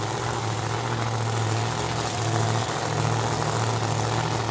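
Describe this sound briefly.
Supercharged 521 cubic inch BAE Hemi on methanol, in a 1999 Holden VT Commodore doorslammer, idling with a steady deep lope.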